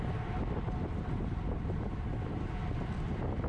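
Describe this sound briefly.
Steady wind noise rushing and buffeting over the microphone of a camera on a racing bicycle ridden at race speed, heaviest in the low rumble.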